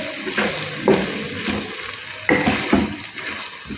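A spatula stirring and scraping macaroni, chicken and capsicum around a nonstick wok over a faint sizzle, with a few separate scrapes and a sharper tap about two and a half seconds in.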